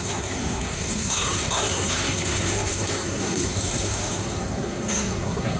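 Wire-feed (MIG) welding arc crackling and sizzling steadily on the steel grid of an excavator screen bucket, with a low steady hum underneath.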